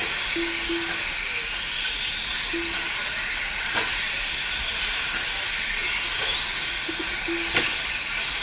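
Several electric 4WD radio-controlled short-course trucks racing on a dirt track: a steady high hiss of motor whine and tyre noise, with a sharp knock about four seconds in and another near the end. A few short low beeps come and go.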